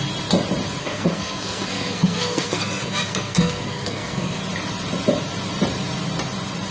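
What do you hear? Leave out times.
A steel slotted spoon knocking and scraping against an aluminium kadhai and a steel plate while fried pastries are lifted out of hot oil: a scattered run of light clinks over a steady low hum.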